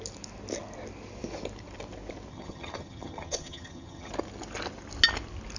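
Close-miked chewing of a mouthful of soft dough, with small wet mouth clicks. Near the end there is a sharper click as a metal fork touches the plate.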